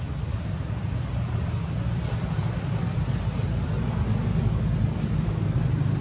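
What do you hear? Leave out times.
Steady outdoor background noise: a constant high-pitched hiss over a low rumble, with no distinct events.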